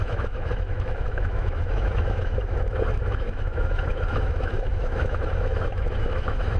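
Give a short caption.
Boat motor and rushing water heard through an underwater camera.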